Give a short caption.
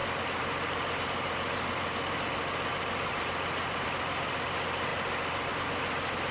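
Used Cummins 5.9L 12-valve inline-six turbodiesel running steadily on a run-in test.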